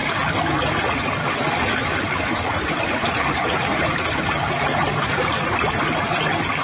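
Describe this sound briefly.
Small, shallow stream flowing and trickling steadily.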